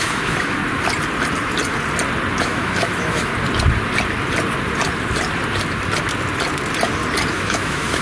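Small fire of wood shavings catching flame, with faint scattered crackling ticks and the rustle of shavings being handled, over a steady outdoor hiss. A soft low thump comes about three and a half seconds in.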